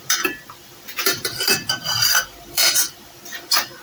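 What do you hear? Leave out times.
Stainless-steel saucepan and small mesh strainer clinking and knocking as they are handled.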